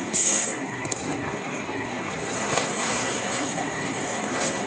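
Steady street background noise, likely traffic, with one short louder burst about half a second in.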